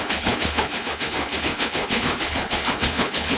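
Latex balloon rubbed rapidly back and forth against hair, a quick, even run of rustling friction strokes. The rubbing charges the balloon with static electricity.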